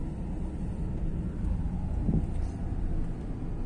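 Steady low rumble of a car's engine and tyres heard from inside the cabin as it drives slowly, with one short low sound about two seconds in.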